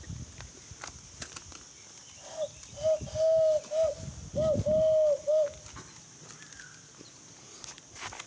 Nuestra Señora de la Asunción, Valencia, España - Pantano
Pájaros, naturaleza y gente pasando por un pantano.